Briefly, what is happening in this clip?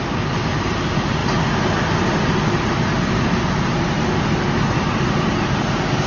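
Steady rumble of road traffic.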